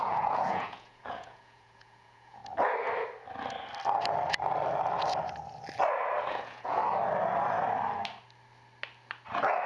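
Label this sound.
dog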